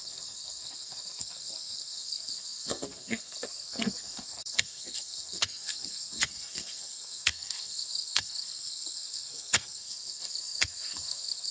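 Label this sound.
hoe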